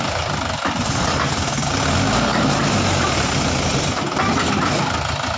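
Mahindra tractor's diesel engine running steadily under heavy load as it strains to pull a stuck, loaded trailer.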